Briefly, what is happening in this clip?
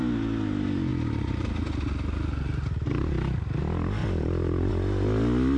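A 450cc motocross bike's single-cylinder four-stroke engine being ridden hard on a dirt track, revving up under throttle and falling back again and again through the corners and shifts. The bike clatters over the rough ground, with a few sharp knocks from bumps.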